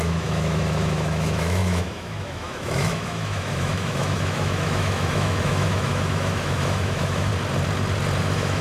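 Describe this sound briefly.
Pulling tractor's diesel engine running steadily in a deep, loud rumble.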